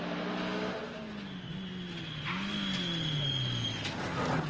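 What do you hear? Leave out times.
Rally car engines at full throttle, one car after another, with the revs climbing and dropping again and again through gear changes and lifts.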